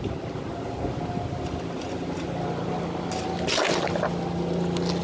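A loose cottonwood branch, blown out of a tree by a wind gust, lands on the ground with a single sudden whump about four seconds in, followed by a few lighter twig rustles, over steady background noise.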